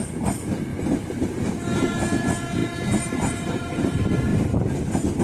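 Ex-Tokyo Metro 6000 series electric commuter train running past close by, its wheels rumbling and clacking over rail joints. A train horn sounds about one and a half seconds in and holds for nearly three seconds.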